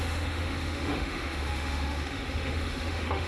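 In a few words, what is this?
excavator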